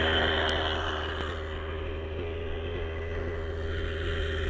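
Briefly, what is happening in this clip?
Nitro engine of an Avant Aurora 90 RC helicopter idling on the ground with its rotor turning.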